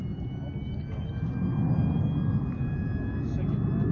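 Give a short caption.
A B-29 Superfortress engine starter spinning up.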